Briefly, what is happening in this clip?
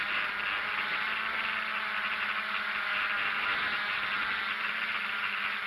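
DJI F550 hexacopter's six electric motors and propellers running steadily as it hovers, heard up close from a camera on the airframe: a loud buzzing whine whose pitches waver slightly as the motor speeds adjust.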